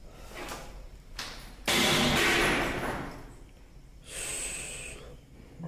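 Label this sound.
bang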